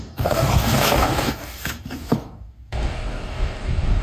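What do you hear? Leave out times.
Handling noise: a cardboard pedal box rustles and scrapes, with a click or two.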